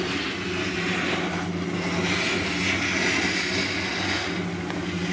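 Steady low hum and rushing inside a gondola cabin (an Omega cabin on a POMA gondola lift) riding along its cable, with a short knock near the end.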